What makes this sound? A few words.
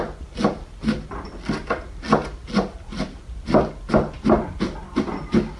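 knife chopping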